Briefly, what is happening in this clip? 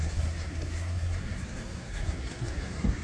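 Street traffic ambience.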